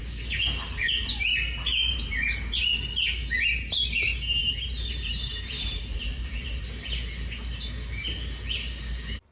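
Birdsong from a wildlife video played through a TV's speakers: many quick chirps and twittering calls from several birds. It cuts off suddenly near the end.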